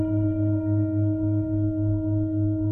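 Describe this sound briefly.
Singing bowl ringing after a single strike.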